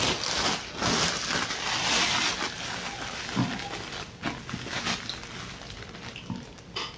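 Clear plastic bag crinkling and rustling as it is handled, loudest in the first couple of seconds and then fading to scattered small crackles.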